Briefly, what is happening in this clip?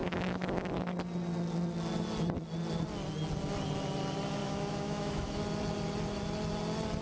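Quadcopter drone's electric motors and propellers whirring steadily, the pitch shifting up and down as the throttle changes.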